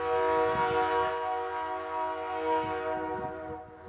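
CN C44-9W freight locomotive's air horn sounding one long, loud blast: a steady chord of several notes that starts abruptly and cuts off just before four seconds.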